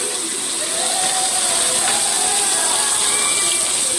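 Steady sizzling hiss of food frying and cooking on the stove, with a cast-iron skillet of fish and a pot of food cooking down.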